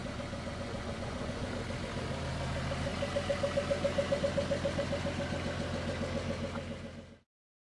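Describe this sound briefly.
Dantruck heavy forklift's engine running, its note shifting up and down as the truck is worked.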